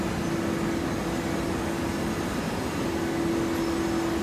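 Hydraulic horizontal baling press running: a steady mechanical hum with a steady whine that breaks off for a moment about halfway through, then resumes.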